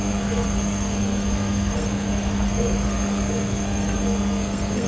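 Steady electrical hum with a low rumble and hiss, unchanging throughout.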